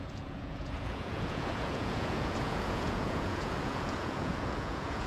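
Sea waves breaking and washing up on a sandy beach, a steady rush that swells louder about a second in.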